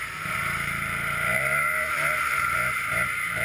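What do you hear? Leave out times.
Snowmobile engine running while riding, its pitch rising and falling again and again as the throttle is opened and eased off, over a steady high whine.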